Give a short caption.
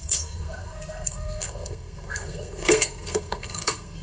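Scattered metal clinks and knocks as the cylinder head of a Yamaha Jupiter MX engine is pried at with a steel rod and lifted off by hand.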